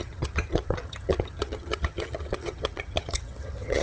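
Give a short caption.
Close-miked eating of spicy instant noodles: steady wet chewing and mouth clicks, with a few louder slurps of noodles.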